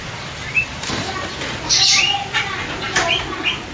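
A baby long-tailed macaque giving short high squeaks and chirps, some gliding up or down in pitch, the loudest about halfway through. A few sharp clicks fall between the calls.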